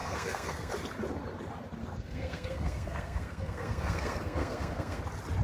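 Wind noise on the microphone, a gusty low rumble with a stronger gust near the end, over the wash of sea water against the rocks.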